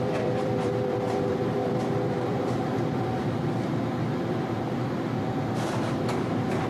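Steady machine hum with a few scattered faint clicks. A set of steady tones runs through the first half and fades about halfway.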